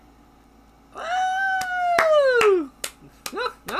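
A man's long, high cry that slides down in pitch, over a run of sharp hand claps about two or three a second, followed near the end by a short rising cry.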